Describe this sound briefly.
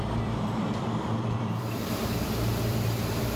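Twin-turbocharged 6.2-litre V8 of a 2018 Camaro ZL1 running hard on a chassis dyno, its exhaust note steady for the first part.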